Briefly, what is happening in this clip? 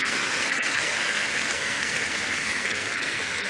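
A large congregation applauding together as praise.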